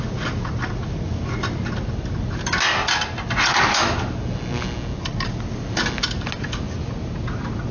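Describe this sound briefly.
Metal fiber blades being slid into a 2U fiber-optic chassis by hand: repeated short scraping slides, each ending in a click as a blade seats, over a steady low hum.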